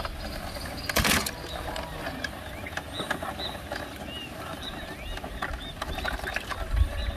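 A single sharp knock about a second in, over a quiet background with faint high chirps; a few low thumps come near the end.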